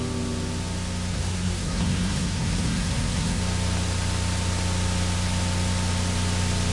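Steady hiss over a low hum and a faint high tone: the background noise of an old soundtrack. The hiss grows a little louder after about a second.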